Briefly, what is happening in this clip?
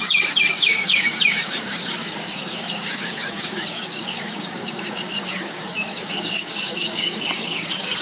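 Outdoor wildlife chorus of high-pitched trilling calls.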